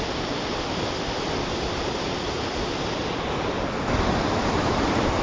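Steady rush of a waterfall and fast-flowing river. About four seconds in, the sound gets a little louder and deeper.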